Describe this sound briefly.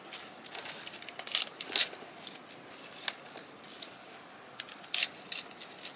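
Irregular crisp snips, tears and crinkles of plant material being cut and handled by hand.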